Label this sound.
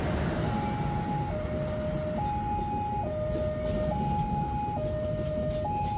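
level crossing alarm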